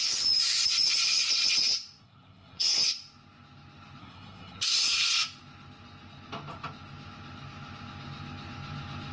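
Compressed-air blow gun blasting swarf off a small machined aluminium part. One long hiss of air ends about one and a half seconds in, then two short bursts follow a couple of seconds apart.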